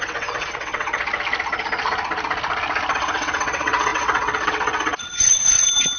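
Plastic toy tractor and trailer rattling steadily as it is pulled over dirt. About five seconds in, a toy auto-rickshaw's bell starts ringing as it rolls, a bright metallic ringing that is the loudest sound.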